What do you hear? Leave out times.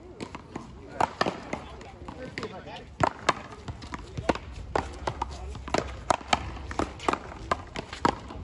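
Paddleball rally: a hard rubber ball being struck by paddles and smacking off the concrete wall in quick, irregular knocks, with players' shoes scuffing on the court.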